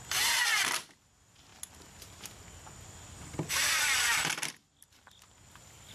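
Cordless drill-driver with a Phillips bit driving screws into a plastic radiator cover, run gently in two short spurts of about a second each, roughly three seconds apart.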